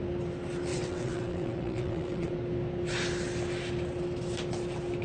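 A page of a glossy album photobook turned by hand: one papery rustle about three seconds in, with a few light taps of fingers on the paper. A steady low hum runs underneath.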